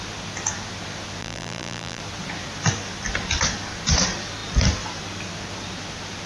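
Computer keyboard keystrokes and mouse clicks: one faint click just under half a second in, then a quick run of about six or seven key presses between two and a half and four and a half seconds in.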